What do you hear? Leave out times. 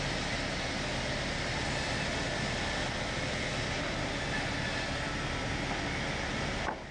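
Woodworking machine cutting a squared timber beam being fed through it: a loud, steady mechanical running noise.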